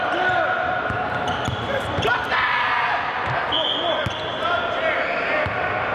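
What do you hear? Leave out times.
Basketball being dribbled and bouncing on a hardwood gym floor, with short high sneaker squeaks and players calling out and talking throughout.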